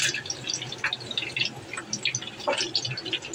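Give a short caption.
Kebabs shallow-frying in hot oil in a nonstick pan: continuous irregular crackling and spitting of the oil, with a few louder pops.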